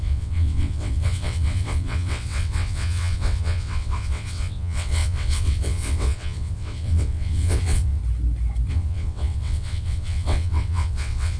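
Horsehair shaving brush working lather over the face in soft, scratchy brushing strokes, over a low steady hum.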